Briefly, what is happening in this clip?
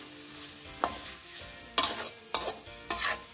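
A metal spatula stirs and scrapes a chilli-shallot sambal frying in a wok over a steady sizzle.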